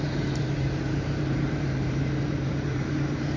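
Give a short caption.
Steady low mechanical drone with a constant deep hum, like a running engine, unchanged throughout.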